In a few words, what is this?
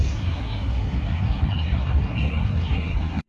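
bird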